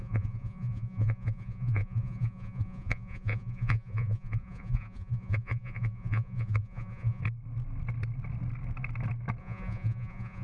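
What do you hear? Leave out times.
Steady low drone of riding along pavement on a dual-suspension bike.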